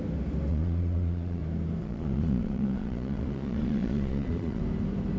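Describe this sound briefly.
City bus running in traffic, heard from inside the cabin: a low engine or motor hum whose pitch steps up and down as the bus speeds up and slows, over road noise.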